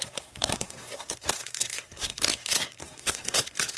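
Gloved hands handling and tearing into a cardboard trading-card hanger box: a run of quick, irregular crinkling and tearing crackles.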